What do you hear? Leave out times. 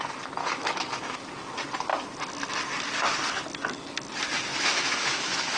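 Plastic packaging wrap rustling and crinkling as a part is unwrapped, with a few sharp clicks and knocks of handling early on the cardboard and parts.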